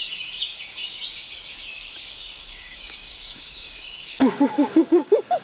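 Small birds chirping and singing together. About four and a half seconds in, a macaque starts a loud, rapid series of short calls that climb step by step in pitch, several a second.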